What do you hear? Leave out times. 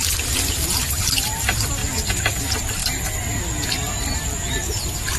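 Water trickling and dripping, with scattered small splashes.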